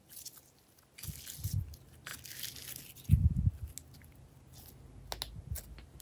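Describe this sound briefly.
Slime being poked and squeezed by fingers in its tray: a couple of sharp clicks.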